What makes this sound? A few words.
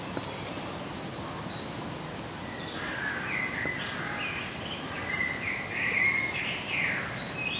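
bird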